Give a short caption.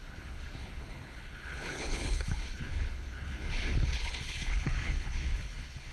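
Snowboard sliding and scraping over wind-packed snow, with wind buffeting the camera microphone.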